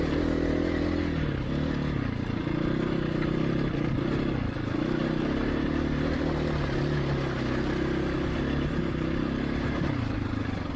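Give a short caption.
KTM 350 EXC-F single-cylinder four-stroke dirt bike engine running under a rider on a trail, its note rising and falling with the throttle.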